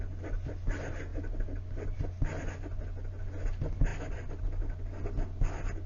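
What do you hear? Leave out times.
Jowo fountain pen nib scratching across notebook paper in fast cursive, an irregular run of short strokes. A steady low hum runs underneath.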